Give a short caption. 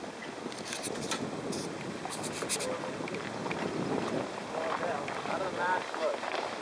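Voices of several people talking indistinctly over a steady outdoor hiss and wind on the microphone.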